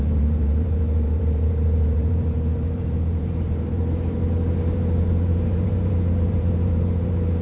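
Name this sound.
bus engine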